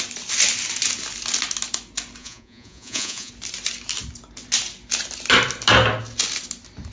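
Small plastic bags of diamond-painting drills crinkling and rustling in bursts as they are handled, loudest about three-quarters of the way through.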